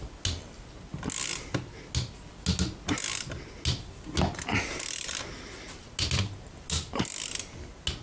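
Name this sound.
ratchet wrench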